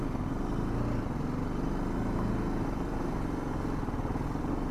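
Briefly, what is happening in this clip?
BMW G 310 GS single-cylinder engine running steadily as the bike is ridden slowly over rough, wet dirt road.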